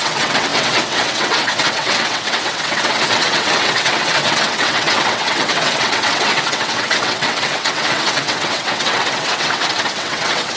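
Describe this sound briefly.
Small hailstones pelting wet concrete ground: a dense, steady patter of countless tiny ice impacts.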